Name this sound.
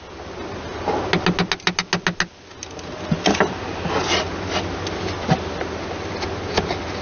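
tapping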